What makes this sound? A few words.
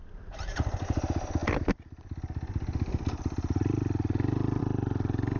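motorcycle engine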